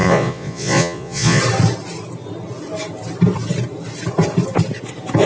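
Hands kneading soft flour dough in a plastic bowl: faint squishing and rubbing, with a few sharp taps of the hand against the bowl.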